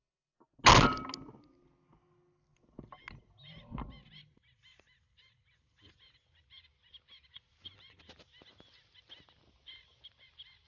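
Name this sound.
shotgun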